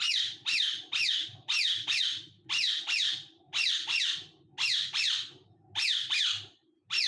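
Indian ringneck (rose-ringed) parakeet giving a run of loud, shrill squawks, about two a second and often in pairs, each call falling in pitch.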